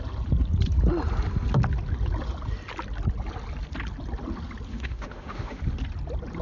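Solo canoe being paddled against a headwind: paddle strokes in the water with two sharp knocks about a second and a half apart, over a steady low rumble of wind on the microphone.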